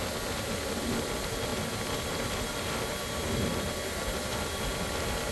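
Cockpit noise of a Boeing KC-135R Stratotanker rolling down the runway for takeoff: the steady rush and rumble of its four CFM F108 turbofan engines, with a faint steady high whine on top.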